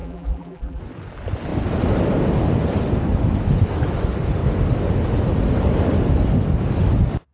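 Sea surf breaking and washing over a pebble beach, with wind buffeting the microphone. It dips briefly about half a second in, swells again, and cuts off abruptly near the end.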